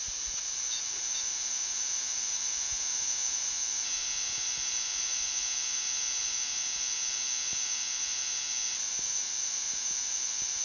Sound effects > Objects / House appliances
Electromagnetic field recording of a Bose Soundtouch speaker Electromagnetic Field Capture: Electrovision Telephone Pickup Coil AR71814 Audio Recorder: Zoom H1essential